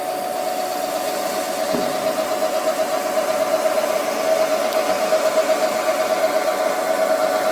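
Haas CNC vertical mill running, its spindle turning at 1,000 RPM while the axes feed the end mill slowly at 12 inches per minute, with a steady whine.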